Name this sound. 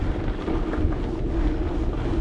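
wind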